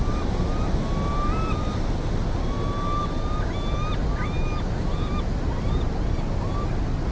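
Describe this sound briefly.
Ocean surf washing steadily over a rocky shore.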